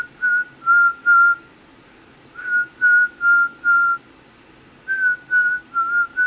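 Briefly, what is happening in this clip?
A man whistling a tune in three short phrases of clipped notes that stay close to one pitch.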